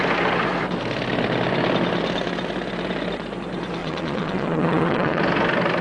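Combine harvester engine running steadily.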